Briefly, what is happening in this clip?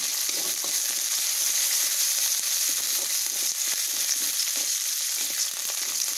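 Split lentils, curry leaves and chopped green chillies sizzling in hot oil in a metal kadai, with a steel slotted spoon stirring and scraping across the pan in repeated strokes.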